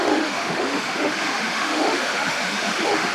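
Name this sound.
sea waves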